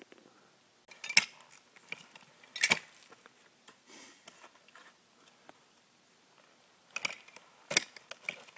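Climbing spur gaffs jabbing into Douglas fir bark as a climber steps up the trunk: short, sharp crunching knocks, two spaced out in the first half, then three closer together near the end.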